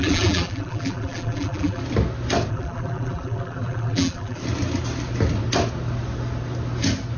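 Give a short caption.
Industrial sewing machine with its motor humming steadily as fabric is sewn, broken by about nine sharp, irregular clicks and knocks.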